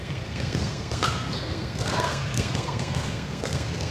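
Pickleball paddles popping against the plastic ball during a doubles rally, with short sneaker squeaks on a hardwood gym floor.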